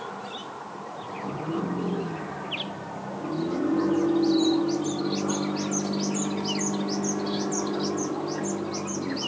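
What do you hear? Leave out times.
Birds calling and chirping in coastal bushland.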